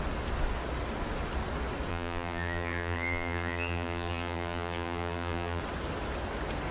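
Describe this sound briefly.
Outdoor jungle ambience.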